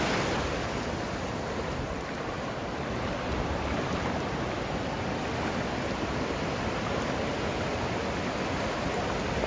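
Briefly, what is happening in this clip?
Ocean surf washing steadily onto a beach.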